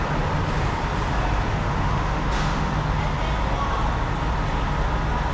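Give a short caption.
Steady low rumble of a vehicle engine running at an airport curbside, with a faint steady whine, over traffic noise.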